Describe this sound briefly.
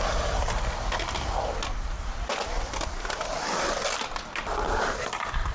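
Skateboard wheels rolling on a concrete bowl with a continuous low rumble, broken by several sharp clacks of the board hitting the concrete and coping.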